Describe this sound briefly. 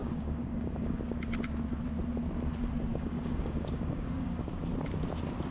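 The electric whine of a QS V3 5000 W e-bike hub motor under hard power on a 72 V battery. It rises in pitch as the bike accelerates, holds high.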